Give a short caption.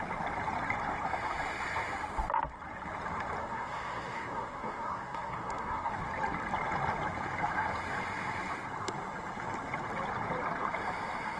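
Underwater sound heard through a GoPro dive housing on a coral reef: a steady crackling hiss.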